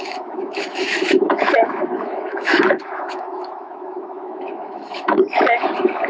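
Rowing shell under way: oars knocking in their oarlocks at each stroke a second or two apart, over a steady wash of water along the hull. A faint steady hum runs underneath.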